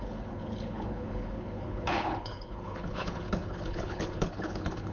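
Wire whisk clinking and tapping against a glass mixing bowl in quick, irregular strokes as hot milk and cream are whisked into beaten egg yolks and sugar for crème pâtissière. A louder burst of noise comes about two seconds in, and a low steady hum runs underneath.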